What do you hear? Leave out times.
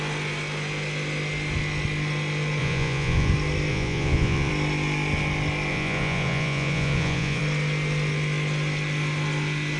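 Computer-controlled single-needle frame quilting machine running, its sewing head stitching a quilt as the head travels across the frame: a steady machine hum with a higher whine over it.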